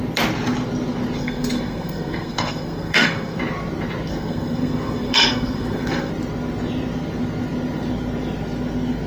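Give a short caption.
Cooking utensil knocking, clinking and scraping against a cooking pot as onion and pepper go in and are stirred.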